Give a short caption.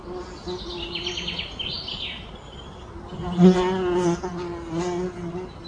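A flying insect buzzes close by.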